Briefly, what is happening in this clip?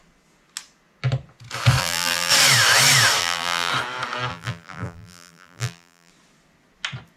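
Cordless drill-driver running a screw home through the woofer's frame into the particle-board baffle of a Cerwin Vega speaker, one screw at a time.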